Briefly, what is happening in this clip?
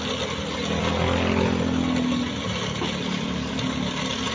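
A metal file rasping across the teeth of a hand saw, stroke after stroke, as the saw is sharpened.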